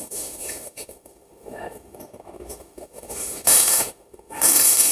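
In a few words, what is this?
arc welder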